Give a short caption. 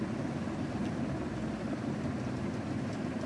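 A steady, low mechanical drone of a running machine.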